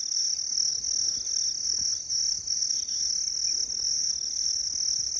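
Crickets chirring in a steady, high-pitched pulsing trill.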